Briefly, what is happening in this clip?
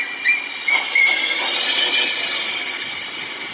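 Sea surf washing steadily.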